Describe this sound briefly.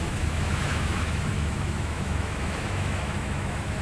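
Speedboat's engine running steadily at speed, a low even drone, with water rushing past the hull and wind buffeting the microphone.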